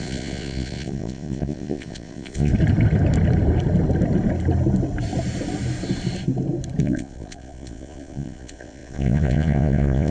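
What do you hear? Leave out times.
A scuba diver breathing through a regulator.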